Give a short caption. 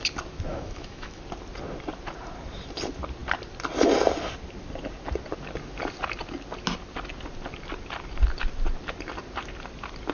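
Close-miked eating of cheese-covered tteokbokki: soft, wet chewing of chewy rice cakes and stretchy melted cheese, with several short loud slurps.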